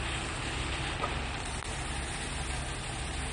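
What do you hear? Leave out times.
A fire truck's engine running steadily while its knuckle-boom crane is worked.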